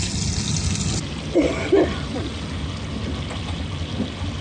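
Bacon pieces sizzling in a frying pan on a camp stove, a steady hiss that turns duller about a second in. Two brief vocal sounds come at around a second and a half and two seconds.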